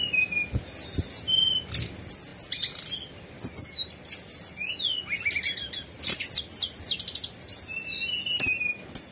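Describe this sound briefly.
Caged brown-chested jungle flycatcher (SRDC) singing non-stop: a fast, varied run of high whistled notes and trills.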